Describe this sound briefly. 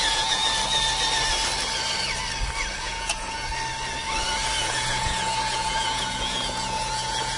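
Whine of a radio-controlled scale truck's small 180-size electric motor and transmission as it drives.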